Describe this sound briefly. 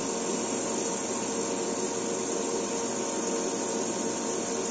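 Electric motor load drawing power from a 60 V lithium-ion battery pack under a discharge test: a steady mechanical whir with a constant hum and a high hiss, unchanging throughout.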